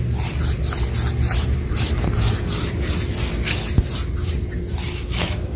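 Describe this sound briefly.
Paintbrush scrubbing sealer onto a rough tree-bark slab.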